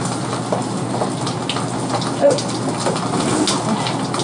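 Eggs frying in vegetable spray in a frying pan: a steady sizzling hiss with scattered faint crackles, and one brief knock about halfway through.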